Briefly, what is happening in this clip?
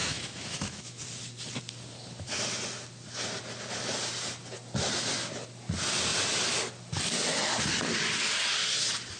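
Hands smoothing and rubbing a sheet of canvas down onto glue-coated wooden tambour slats, a rough brushing sound in repeated strokes, laying the cloth backing that holds the slats together.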